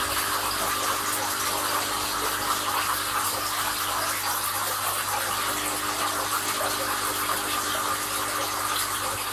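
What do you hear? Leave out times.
Aquarium water circulating and bubbling at the surface, a steady splashing hiss, with a low steady hum from the tank's pump equipment underneath.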